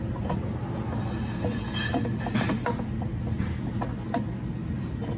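Short metal knocks and clicks as a turbocharger is worked by hand onto its exhaust manifold against a freshly notched engine block, the sharpest knock about three seconds in, over a steady low hum.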